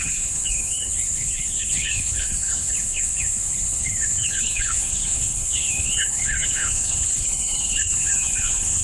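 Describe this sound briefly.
A steady, high-pitched chorus of tropical crickets, with birds chirping and whistling over it again and again.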